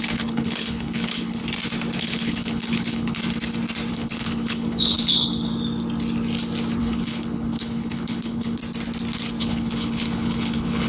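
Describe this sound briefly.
Light clicking and metallic rustling of an Atmos 528 clock's steel mainspring as gloved fingers work grease along its coils, the coils ticking against each other.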